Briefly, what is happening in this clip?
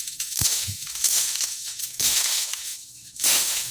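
Dry twigs, branches and leaf litter crackling and rustling as someone pushes on foot through dense dry brush.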